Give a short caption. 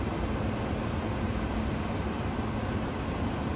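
Steady background noise of a steel workshop hall: an even, unbroken machinery noise with a low steady hum and no separate knocks or clanks.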